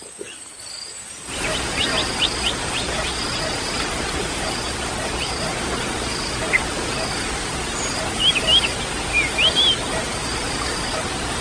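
Outdoor rural ambience after a second and a half of silence: a steady background hiss with a few faint bird chirps, quick rising notes about one and a half seconds in and wavering calls near the end. A faint insect-like pulsing sounds high above them.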